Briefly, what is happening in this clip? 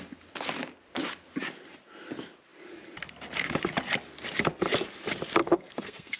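Irregular clicks, scrapes and rattles of a screwdriver prying at a plastic push rivet on a Jeep's underbody splash shield.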